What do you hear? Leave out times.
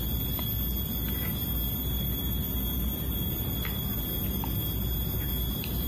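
A steady, high-pitched drone of forest insects, with scattered light clicks of metal spoons against plastic bowls.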